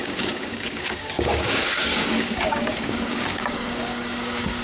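Small paper cutouts being handled and slid on cardstock: a soft paper rustle about one and a half seconds in, with a few light taps and clicks.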